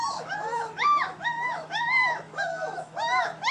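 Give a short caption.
Three-week-old German Shepherd puppies whining and crying.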